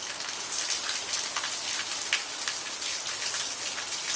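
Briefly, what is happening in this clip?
Heavy rain falling steadily: a dense hiss of rain with many sharp, separate drop hits.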